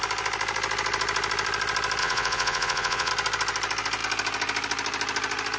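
Subaru Forester's flat-four boxer engine running with a loud, rapid metal-to-metal rod knock of about ten knocks a second, somewhat louder for a couple of seconds in the middle. This is an engine knock: the connecting-rod bearings are worn from oil starvation.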